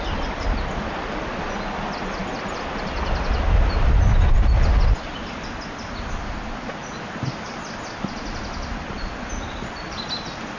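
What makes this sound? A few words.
wind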